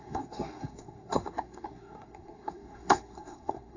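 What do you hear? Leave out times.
Small objects being handled by hand: a run of irregular clicks, taps and light knocks with some rustling.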